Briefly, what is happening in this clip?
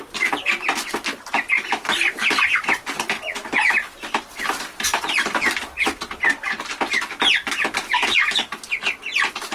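A flock of young chickens calling constantly, many short calls overlapping one another with no pause.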